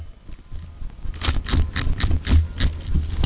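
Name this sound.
footsteps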